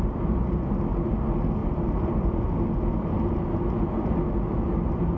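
Steady road and engine noise heard from inside a moving car's cabin, with a low steady hum running under it.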